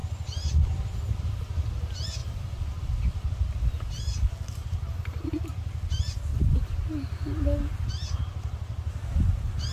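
Kitten mewing: short high-pitched mews about every two seconds, five in all, over a steady low rumble.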